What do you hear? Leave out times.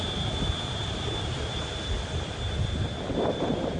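Car ferry's engine running under way, a steady low rumble, with wind gusting across the microphone. A thin, steady high whine sits over it.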